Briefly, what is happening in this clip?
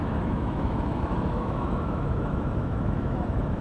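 Steady city road traffic noise.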